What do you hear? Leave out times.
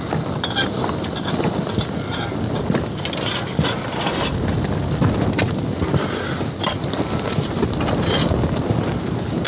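Campfire crackling and sizzling.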